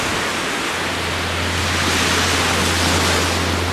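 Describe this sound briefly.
Gentle surf washing onto a sandy beach.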